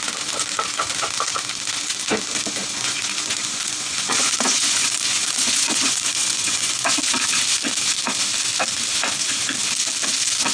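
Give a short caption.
Chopped onion and garlic sizzling in hot oil in a nonstick frying pan, stirred with a wooden spatula that clicks and scrapes against the pan.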